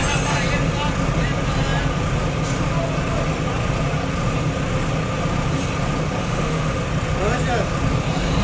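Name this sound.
backhoe loader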